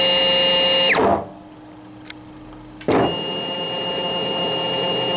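8-wire stepper motor spinning unloaded at high speed, a steady whine of several pitches. It winds down with a falling pitch and stops a little under a second in, leaving a faint hum and a single click, then starts again abruptly with a loud burst just under three seconds in and whines steadily on.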